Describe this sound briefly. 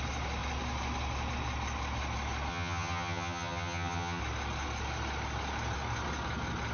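2001 International 4700 truck engine idling steadily, heard up close while walking around the truck.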